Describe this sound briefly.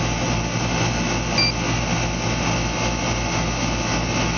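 Outdoor air-conditioner condensing unit running steadily, its compressor humming under the condenser fan's rush. The R22 system is low on refrigerant and is drawing in a charge.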